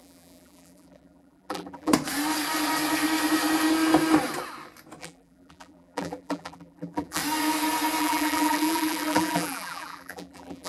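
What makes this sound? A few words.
electric screwdriver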